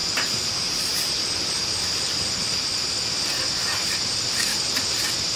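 Insects chirring in a steady, high-pitched continuous drone over faint outdoor background noise.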